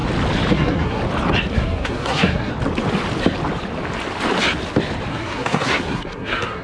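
Kayak paddle strokes splashing in choppy sea, about one a second, over wind buffeting the microphone. The wind and water noise ease off near the end.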